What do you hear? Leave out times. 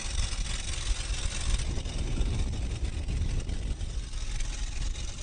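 Motorboat engine running steadily, a dense low rumble.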